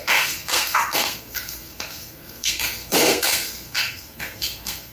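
Homemade toothpaste-and-shampoo slime being worked and kneaded between the hands: a series of faint, irregular short squelches and clicks, the loudest a little after three seconds in. The slime is being mixed by hand to finish it.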